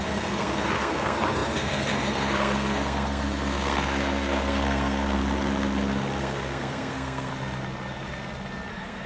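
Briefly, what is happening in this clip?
Eurocopter AS355 N twin-turbine helicopter taking off and climbing away.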